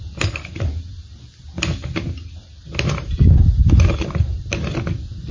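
Metal-on-metal clicks and scrapes of a pipe wrench working a threaded steel pipe nipple and fitting clamped in a Bigfoot Ultralight pipe vise, as the threaded joint is broken loose and turned. There is a louder stretch of about a second a little past halfway, and more clicks near the end as the wrench comes off.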